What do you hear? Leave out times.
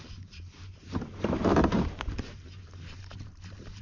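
Lake water sloshing against a fishing kayak's hull, with scattered knocks and swishes from casting and reeling a fishing rod.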